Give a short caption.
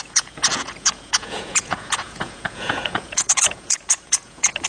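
Hamster making short, high-pitched squeaks and clicks in irregular flurries, some louder bursts bunched together and quieter gaps between them.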